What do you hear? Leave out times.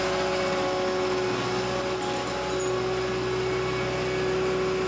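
ASV RT-120 Forestry compact track loader.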